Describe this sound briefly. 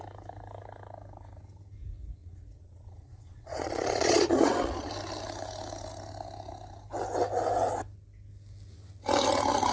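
Bengal tiger roaring.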